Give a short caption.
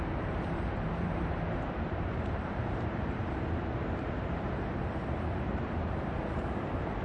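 Steady outdoor city ambience: a low, even rumble of traffic and street noise with no distinct events.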